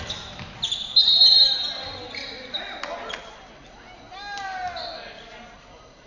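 Referee's pea whistle blown in one short blast about a second in, stopping play for a foul. A basketball bounces on the hardwood floor, and voices call out in the gym, one rising and falling shout near the end.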